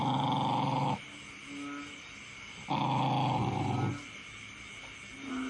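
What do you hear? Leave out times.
Dog growling in two long stretches.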